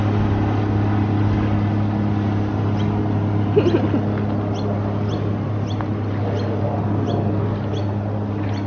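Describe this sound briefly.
Jet ski engine running at a steady cruise, a constant drone.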